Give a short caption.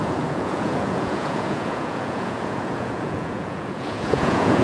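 Ocean surf.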